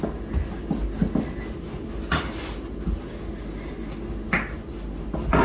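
Clacks and soft taps of a rolling pin on a board as manti dough is rolled out: a few light taps at first, then three sharper clacks, the loudest near the end.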